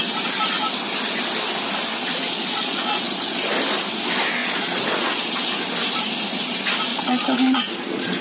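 A fork tossing shredded cabbage and sliced raw vegetables in a steel bowl: a steady crisp rustle, with a few sharp clinks of the fork against the bowl.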